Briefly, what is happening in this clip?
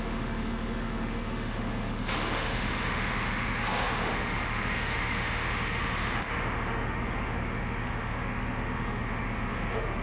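A vehicle engine running steadily at idle.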